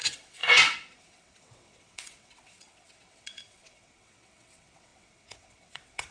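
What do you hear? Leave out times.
Scattered metallic clicks, clinks and jingles of small knives being handled: a key ring on a small folding knife jingling, and a small metal tin box being opened and its contents handled.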